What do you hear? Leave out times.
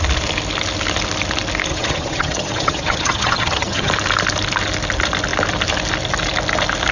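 Batter-coated salmon belly pieces deep-frying in hot oil.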